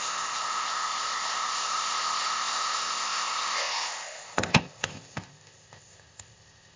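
Handheld hot-air dryer blowing steadily with a fan whine. It is switched off about three and a half seconds in, its pitch sinking as it winds down. A few sharp knocks follow as it is put down.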